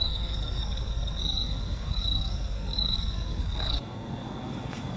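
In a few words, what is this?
cricket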